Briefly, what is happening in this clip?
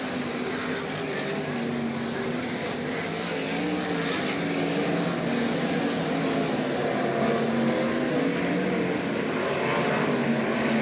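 Field of winged 410 sprint cars racing on a dirt oval, their V8 engines running together as the pack laps past, the pitch rising and falling continuously with throttle through the turns.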